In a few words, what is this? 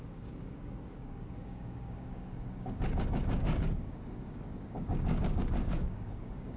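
car tyres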